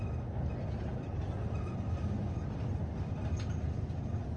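City bus cabin while the bus drives along a street: steady low engine and road rumble, with a faint high whine above it.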